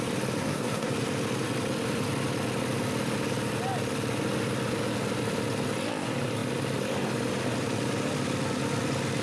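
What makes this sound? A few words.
motorcycle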